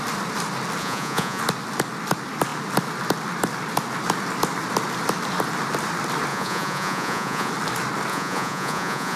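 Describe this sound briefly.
Audience applauding steadily.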